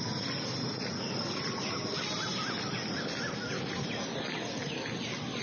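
Steady high-pitched insect chorus from the roadside vegetation, with a few short bird chirps about one and a half to three and a half seconds in, over a steady background hiss.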